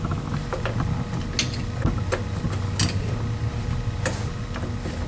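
Sparse, quiet clicks and taps of a capacitor and its metal bracket being handled and fitted into an electric actuator housing, about half a dozen in all, the sharpest knock about one and a half seconds in.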